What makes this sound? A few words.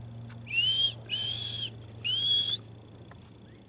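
ground squirrel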